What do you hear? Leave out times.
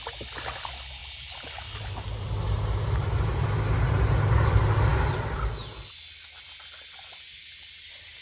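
Shallow muddy water sloshing and splashing as a person wades and gropes in it with bare hands for fish, in short irregular splashes over a steady high hiss of outdoor background.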